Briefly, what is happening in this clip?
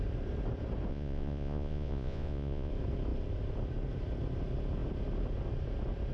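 Kawasaki Ninja 250's parallel-twin engine running through a BEET NASSERT Evolution Type II titanium slip-on muffler, holding steady revs under a heavy low rumble.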